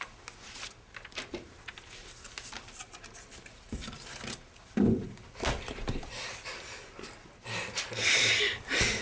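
Paper screen sheets on a cardboard kiosk mock-up being handled and swapped, with scattered small clicks and two sharp knocks about four and a half seconds in, then a brief rustle near the end.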